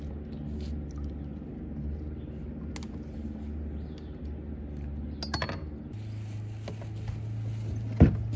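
Small metallic clinks and knocks of fishing gear, a few scattered ones and one sharper knock near the end, over a steady low hum that shifts slightly higher about two-thirds in.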